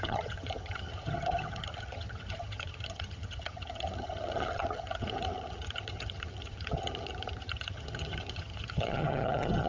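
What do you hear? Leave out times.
Muffled underwater water noise picked up by a GoPro in its waterproof housing.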